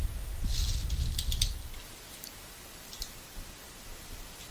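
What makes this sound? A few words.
computer mouse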